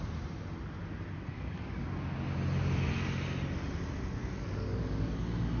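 Cars driving slowly past: a compact Ford EcoSport SUV, then a Porsche 911 Turbo whose twin-turbo flat-six engine grows loudest about two and a half to three and a half seconds in as it passes.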